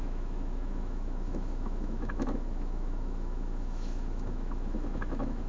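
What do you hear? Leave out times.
Car interior noise picked up by a windscreen dashcam: a steady low engine hum while stopped in traffic.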